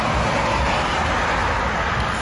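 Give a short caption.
A few light clicks as a slide-hammer dent puller is fitted onto a glued plastic pull tab.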